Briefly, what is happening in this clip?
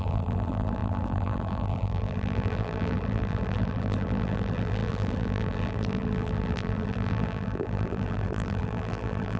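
Steady low diesel drone of the Backacter 1100 pontoon-mounted long-reach hydraulic excavator working.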